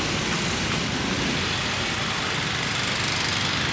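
Steady street traffic noise with a low engine rumble from motor vehicles running close by.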